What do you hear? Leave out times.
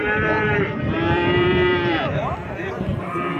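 Cattle mooing: a few long, drawn-out moos, one ending in a falling slide, over the hubbub of a crowd.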